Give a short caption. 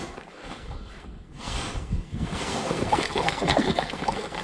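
Shallow lake water splashing and sloshing as a brown trout is released by hand and the hands are swished in the water, with wind gusting on the microphone.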